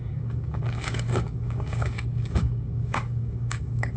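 Fidgeting fingers making a series of sharp clicks and snaps, sparse at first and then about every half second, the loudest just after three seconds in. A low steady hum runs underneath.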